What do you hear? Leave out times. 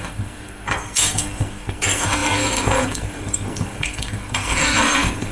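Cooking oil being poured into a pot of spiced water: faint splashing and dripping in two short spells, with a few light clinks.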